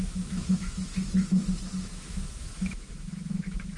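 Hand-held hex screwdriver turning a screw down into an LS engine block: a soft rhythmic clicking, about four clicks a second.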